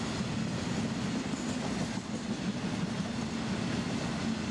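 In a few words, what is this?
freight train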